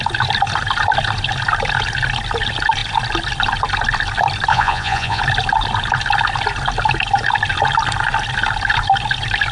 Grybeliai, Lithuania, small river study
My favourite place: a valley with small river. Three parts recording. First part is atmosphere of the place, in the second part mics are right on a tiny ice of river and third part - contact mics on iced branch
Utenos apskritis, Lietuva